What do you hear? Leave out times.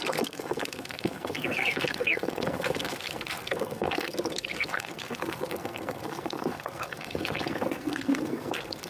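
A tubful of ducklings peeping constantly as they paddle and dabble in shallow water, with continuous light splashing.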